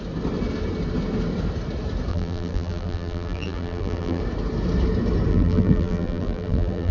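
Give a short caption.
A diesel locomotive runs slowly past at close range.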